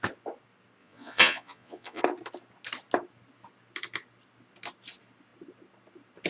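Plastic LCD bezel of a Dell Vostro 1100 laptop being pried off by hand: a series of sharp clicks and snaps as its clips let go, the loudest about one and a half seconds in.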